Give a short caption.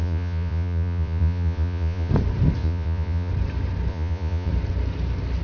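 A ship's engine running steadily, a constant low hum with a few faint knocks.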